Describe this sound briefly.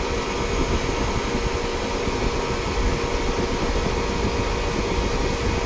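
A steady whir of a running fan, even throughout.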